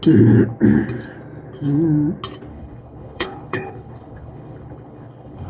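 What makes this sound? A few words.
fork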